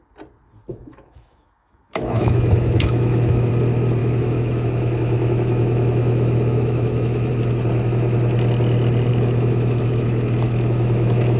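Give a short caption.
A few light knocks.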